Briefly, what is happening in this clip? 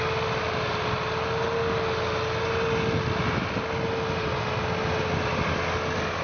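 Massey Ferguson tractor's diesel engine running steadily under heavy load as it pulls an overloaded sugarcane trolley.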